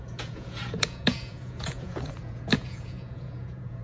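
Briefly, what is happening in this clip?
Scattered light knocks and clicks of hands handling bins.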